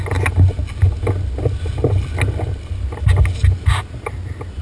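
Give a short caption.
Handling noise from a camera mounted on a paintball marker as the gun is shifted about.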